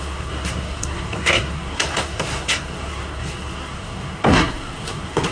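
Interior bathroom door of a travel trailer being opened: a few sharp clicks from the knob and latch about one and a half seconds in, then one loud thump a little past the middle, followed by a few lighter knocks.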